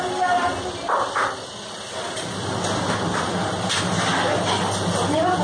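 People talking in the background, with a steady low hum underneath and a few short knocks, the sharpest a little after half a second in.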